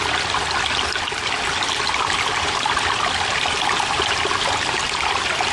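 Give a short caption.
Shallow stream trickling and splashing over rocks in a small cascade, a steady rushing with many little splashes.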